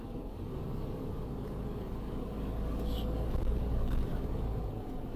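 Mercedes-Benz Citaro G C2 articulated bus's OM 470 straight-six diesel engine idling at a standstill with its doors open, a steady low rumble.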